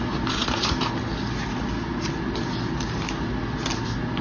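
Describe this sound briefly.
Paper pages of a handmade junk journal being turned and smoothed by hand.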